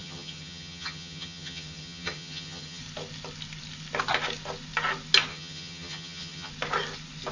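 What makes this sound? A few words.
stir-frying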